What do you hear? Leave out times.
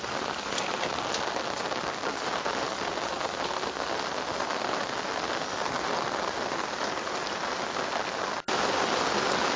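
Heavy rain falling steadily on garden trees, plants and lawn: an even, continuous hiss.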